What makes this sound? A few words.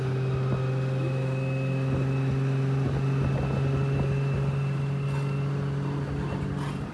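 car engine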